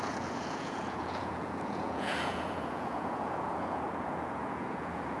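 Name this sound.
ambient noise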